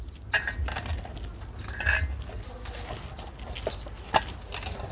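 Hands kneading a stiff dough in a large brass parat: soft knocks of the dough and fists on the brass, with light metallic clinks from the bangles. A sharper knock comes about four seconds in.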